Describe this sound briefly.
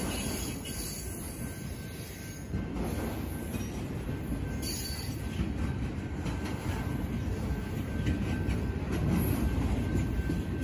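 Loaded freight cars of a passing train rolling by close: a steady heavy rumble of steel wheels on rail, with high-pitched wheel squeal coming and going.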